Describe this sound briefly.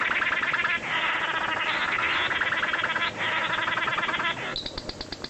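Male manakins giving their buzzy lek display calls.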